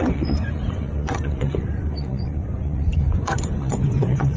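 A few sharp knocks and clicks from the phone and hands bumping against a hollow plastic float buoy, over a steady low rumble of wind and water on the microphone.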